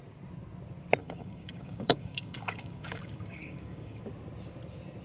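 Wooden canoe being paddled as a gill net is paid out over the side: a low steady rumble of water and wind, with a few sharp knocks and clicks against the hull, the loudest about one and a half seconds in.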